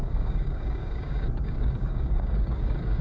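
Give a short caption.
Inside a car's cabin driving slowly over a rough, potholed dirt and gravel lane: a steady low rumble of engine and tyres, with a thin whine that comes and goes above it.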